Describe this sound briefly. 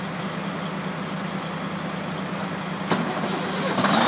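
Heavy truck engine running steadily.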